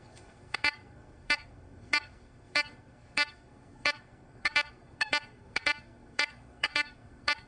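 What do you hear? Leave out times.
Teknetics Gamma 6000 metal detector giving its target tone as a coin is swept over the search coil.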